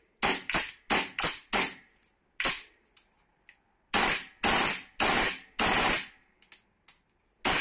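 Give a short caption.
Golden Eagle AR-15 gas blowback airsoft rifle firing repeated shots in quick strings, each a sharp crack as the gas drives the bolt back.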